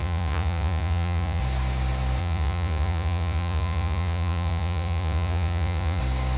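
Electric stand fan running with a steady motor hum. A brief squeaky glide right at the start.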